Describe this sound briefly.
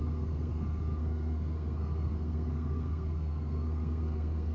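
Steady cabin drone of a Bombardier CRJ-900 in flight, heard from a window seat: its rear-mounted GE CF34 turbofans and the rush of air over the fuselage, heaviest in the low end. Faint tones ride above it, pulsing on and off regularly.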